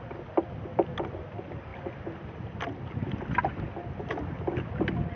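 Wind on the microphone and water against a small outrigger fishing boat at sea, with scattered light clicks and knocks at irregular intervals.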